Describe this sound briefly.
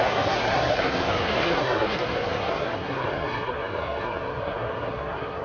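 Boeing 747-8's four GEnx turbofan engines at takeoff thrust as the jumbo jet climbs out.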